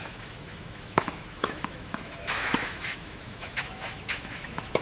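Tennis played on a clay court: a string of sharp knocks from racket strikes and ball bounces, the two loudest near the start and about a second in, with a brief scuffing noise around the middle.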